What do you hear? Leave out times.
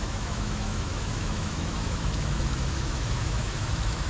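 Running water with a low rumble underneath, steady and continuous.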